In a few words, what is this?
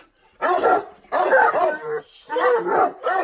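dog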